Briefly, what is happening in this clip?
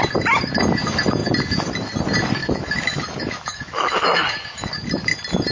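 Irregular animal calls, bleat- or yelp-like, with a bell jingling, over a steady high-pitched background.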